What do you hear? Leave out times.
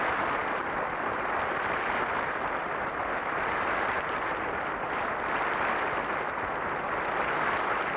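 Studio theatre audience applauding: dense, steady clapping that holds at an even level throughout.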